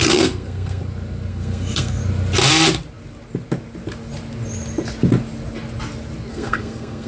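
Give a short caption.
Cordless drill/driver running as it drives the screws that close a table-fan motor's housing.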